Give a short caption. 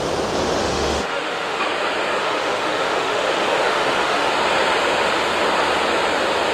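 Fast shallow river water rushing over stones in a steady, even rush.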